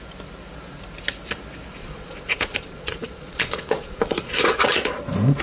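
Hard plastic coin capsules clicking and clacking as they are handled and pressed into a presentation tray. A scatter of sharp clicks that grows busier and louder in the second half.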